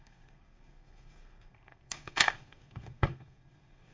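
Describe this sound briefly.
Thin plastic pieces being handled and knocked together while hot-gluing.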